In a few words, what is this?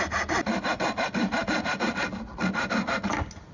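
coping saw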